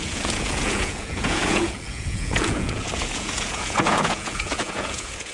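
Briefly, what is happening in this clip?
A mountain bike riding fast down a dirt trail strewn with leaves: tyres rolling over dirt and leaves, wind rushing on the bike-mounted camera, and the bike rattling over the bumps.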